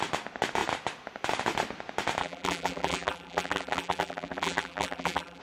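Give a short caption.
Rapid, sustained gunfire from many rifles, shots overlapping into a continuous crackle.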